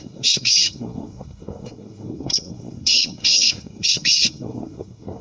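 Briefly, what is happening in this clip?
Male black francolin (kala teetar) giving its territorial call.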